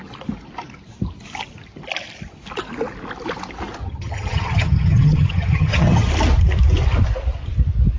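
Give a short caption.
Water splashing and trickling around a kayak on a shallow river, with paddle strokes.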